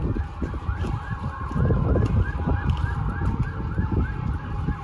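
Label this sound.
siren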